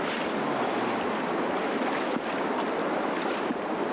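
Steady rushing of whitewater river rapids around a canoe being paddled through them.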